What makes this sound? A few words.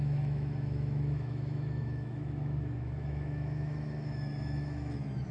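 winch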